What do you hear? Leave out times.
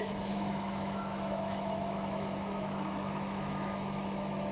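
Cabin noise of a Transperth A-series electric multiple unit under way: a steady electrical hum and a whine that slowly falls in pitch, over the rumble of wheels on rail.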